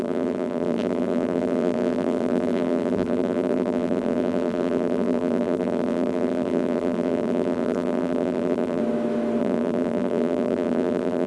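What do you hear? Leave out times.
Steady electrical hum made of several steady tones, from the bench power supply running the amplifier board.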